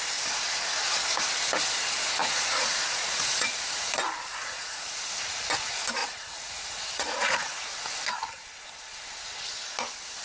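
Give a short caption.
Whole shrimp sizzling in oil in a frying pan while a metal spatula stirs and turns them, with sharp irregular clicks and scrapes of the spatula against the pan.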